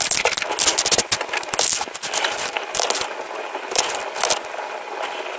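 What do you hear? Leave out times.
Small coquina shells and a hot glue gun handled over cardboard.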